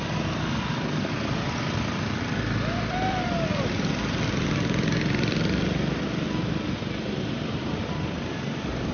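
Small engines of miniature antique-style parade cars puttering past in a steady run, with a short rising-and-falling tone about three seconds in.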